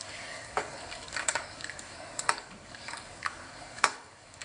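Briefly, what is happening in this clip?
Steel spoon knocking and scraping against the rim of a pan and a glass bowl while thick cooked dal is ladled out: a few light, scattered clicks.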